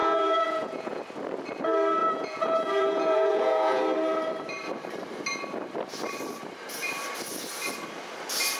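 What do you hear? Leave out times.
NJ Transit commuter train's horn sounding two long blasts as the train reaches the grade crossing.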